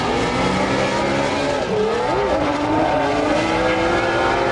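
Drift car's engine revving hard under load, its pitch swinging up and down repeatedly, over a steady hiss of sliding tyres.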